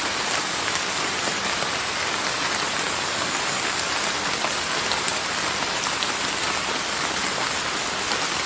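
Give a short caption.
Steady rain, an even hiss of falling drops that holds at one level throughout.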